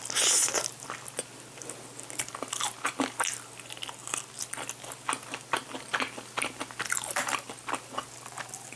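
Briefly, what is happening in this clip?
Close-miked biting, crunching and chewing of sauce-coated crispy fried chicken.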